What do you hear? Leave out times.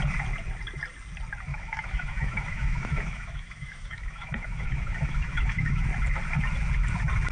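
Muffled underwater sound heard through a camera's waterproof housing.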